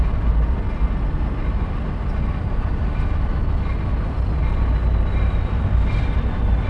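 Low steady rumble of an approaching diesel passenger train, with a railroad crossing bell ringing faintly above it.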